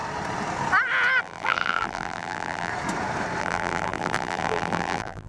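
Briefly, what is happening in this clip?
Battery-powered Kid Trax Kia Soul ride-on toy car driving over asphalt: its motor and wheels make a steady running noise.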